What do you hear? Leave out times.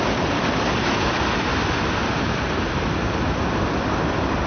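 Surf washing on the beach.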